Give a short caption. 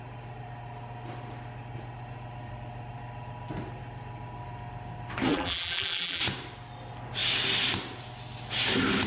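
A milking-system vacuum pump runs with a steady hum as the vacuum builds.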